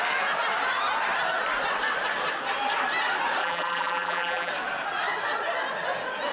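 Studio audience laughing at length, slowly dying down toward the end.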